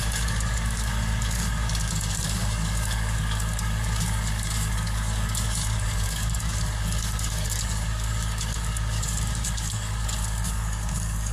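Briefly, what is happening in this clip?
Tractor's diesel engine running steadily as it pulls a rear-mounted rotary tiller through soil, with a crackling hiss over the engine note. The sound slowly fades as the tractor moves off.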